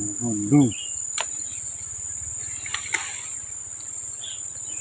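Steady high-pitched chorus of insects in tropical undergrowth, with a short low mumble from a man's voice under a second in. A few sharp clicks follow as fern stems are snapped off by hand.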